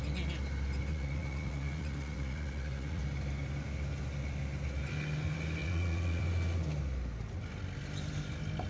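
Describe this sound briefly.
Jeep engine running as it climbs a rough dirt mountain track, heard from inside the cab with road noise.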